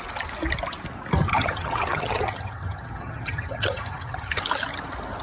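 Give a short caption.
Water lapping and trickling in a hot spring pool, in irregular small splashes.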